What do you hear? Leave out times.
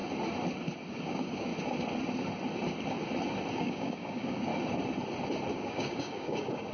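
Moving train heard from a carriage window: a steady rumble of the wheels on the track mixed with wind rushing past.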